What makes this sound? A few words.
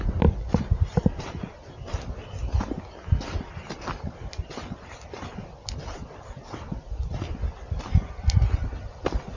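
footsteps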